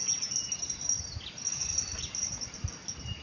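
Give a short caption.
Insects chirping in a high, pulsing drone.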